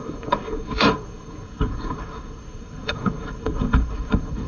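Small metal latch on a wooden smokehouse box being undone: one sharp click about a second in, then a softer click and faint knocks of the box being handled.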